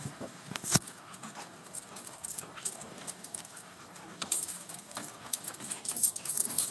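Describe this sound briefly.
Dogs play-wrestling on a wooden deck: scuffling, with claws and collar tags clicking.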